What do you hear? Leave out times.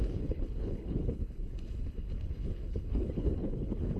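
Wind buffeting the camera microphone: a loud, steady low rumble throughout.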